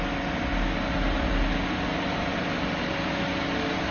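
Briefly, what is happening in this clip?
Fire brigade turntable ladder truck's engine and hydraulics running steadily as the rescue basket is raised, an even drone with a constant hum through it.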